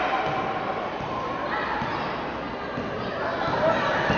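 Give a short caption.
Indoor basketball game: a ball bouncing on a hardwood court amid voices and crowd noise echoing in the gym.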